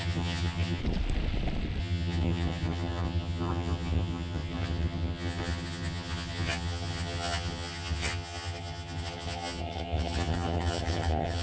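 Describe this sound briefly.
Wind noise on the microphone of a camera moving along a dirt mountain-bike trail: a steady low rumble with frequent small knocks and rattles from the rough ground.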